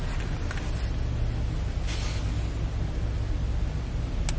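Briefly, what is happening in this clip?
Steady low rumble of a car's engine and road noise heard inside the cabin while the car creeps forward in slow traffic, with a few light clicks.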